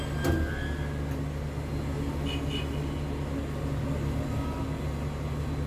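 Steady low machinery hum of a tower crane heard in the operator's cab, with one sharp click about half a second in.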